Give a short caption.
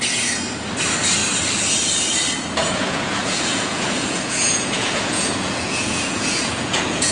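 Double-stack container well cars of a freight train rolling past: a steady, loud rumble of steel wheels on rail, broken by sharp knocks and brief high wheel squeals.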